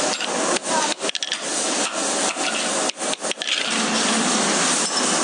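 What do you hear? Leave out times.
Hand hammer tapping steel pins through a knife's wooden handle scales on a steel anvil block.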